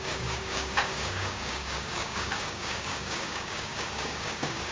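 Leafy bath brooms (veniks) swishing and patting over a person's body in a quick, even rhythm of soft strokes, leaves rustling, as two steamers work in step.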